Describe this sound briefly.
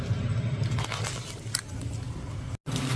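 80% gas furnace running in heating mode: a steady low hum with a few faint clicks.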